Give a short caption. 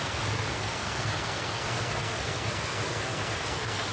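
Small creek running high with muddy floodwater after heavy overnight rain, a steady rush of flowing water.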